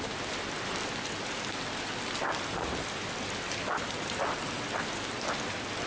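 Steady rain falling, with several louder single drops splashing from about halfway through.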